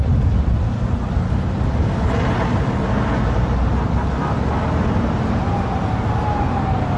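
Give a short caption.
Road traffic noise: a steady rumble of passing vehicles.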